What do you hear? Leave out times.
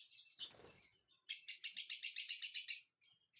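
Caged lovebirds calling: shrill, sharp chirps in quick, uneven runs.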